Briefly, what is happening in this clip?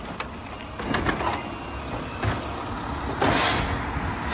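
Diesel engine of a split-body automated side-loader garbage truck running steadily, with repeated sharp hisses and clanks from its air brakes and grabber arm as it works curbside trash carts.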